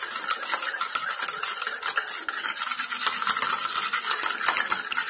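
Wire whisk beating an egg in a small stainless-steel bowl, its wires clicking and scraping rapidly and steadily against the metal.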